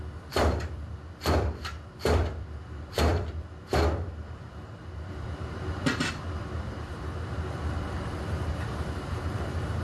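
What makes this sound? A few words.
metal knocks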